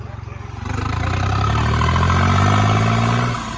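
New Holland tractor's diesel engine accelerating under way: its note climbs steadily from about a second in, then the throttle comes off and it falls back near the end.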